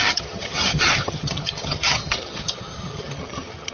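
Silky Pocketboy 130 folding pruning saw cutting into a branch beside a tree trunk: a few rasping saw strokes roughly a second apart.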